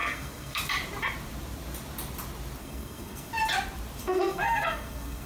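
Pet parrots giving short, quiet calls: a few near the start and around half a second in, then a longer wavering series about three and a half to four and a half seconds in.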